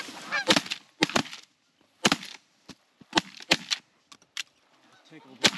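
A volley of shotgun blasts from several hunters, about eight shots fired in quick succession, some nearly overlapping, over Canada geese honking overhead in the first second.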